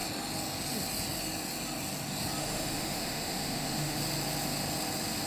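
Glassworker's gas torch burning steadily, a continuous rushing hiss with a faint hum beneath it, as clear glass rods are heated and bent in the flame.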